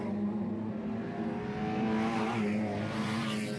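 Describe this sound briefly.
Lightning Rod stock cars racing past, several engines running hard one after another as the cars go by close at hand, each pass swelling and fading.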